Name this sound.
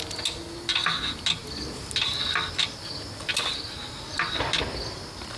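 engine parts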